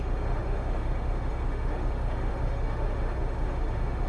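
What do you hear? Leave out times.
Peterbilt dump trucks' diesel engines idling, a steady low rumble.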